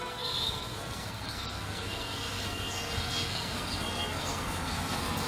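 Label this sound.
diesel locomotive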